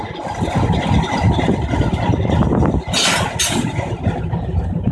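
Diesel locomotive engine idling with a steady low rumble, with two short hisses of released air about three seconds in.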